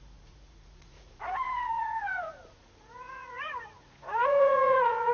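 An animal's long howling calls, three in a row. The first falls in pitch, the second rises and falls, and the third, the loudest, is held and then slowly falls.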